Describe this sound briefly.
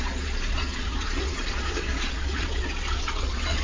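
Backed-up sewage water rushing through a manhole chamber and away down the drain as the blockage clears: a steady gush of flowing water.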